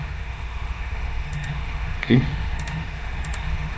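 A few computer mouse clicks, each a quick pair of sharp ticks, over a steady low hum.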